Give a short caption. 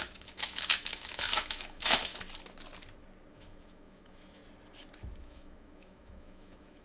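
Foil packs of 2020 Panini Select football cards being torn open and handled with gloved hands.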